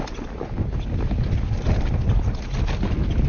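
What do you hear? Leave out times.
Mountain bike descending a dirt trail, heard through a chest-mounted action camera: a steady rumble of tyres on loose dirt with constant rattles and knocks from the bike.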